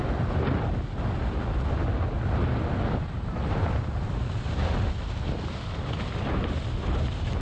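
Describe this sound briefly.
Heavy wind rumble buffeting an action-camera microphone on a mountain bike descending at speed, with tyres running over leaf-covered dirt and frequent short knocks and rattles as the bike hits bumps.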